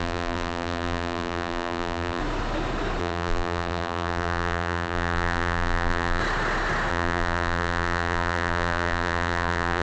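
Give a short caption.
Crane engine running steadily.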